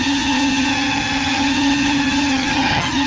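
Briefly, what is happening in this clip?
GEPRC CineLog35 cinewhoop drone's brushless motors and propellers whining steadily in flight.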